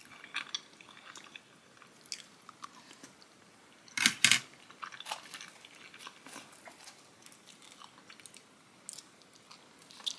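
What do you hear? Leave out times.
Close-up chewing of pizza: wet mouth sounds and small clicks.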